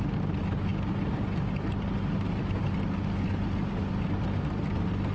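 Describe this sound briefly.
John Deere 420 garden tractor's air-cooled two-cylinder Onan engine running steadily under load as the tractor pushes a front plow blade through snow, with a steady low hum.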